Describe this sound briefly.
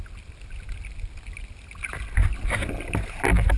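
Water splashing and sloshing against a waterproof camera held at the surface beside a swimming dog.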